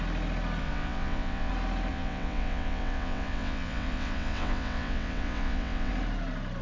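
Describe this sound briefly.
Mahindra 1626 compact tractor's diesel engine running steadily under load, with a whine that rises and falls as the backhoe hydraulics are worked.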